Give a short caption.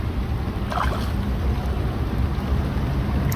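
Steady watery hiss of rain falling on the lake and umbrella, with faint splashes from a hooked carp swirling at the surface close to the bank.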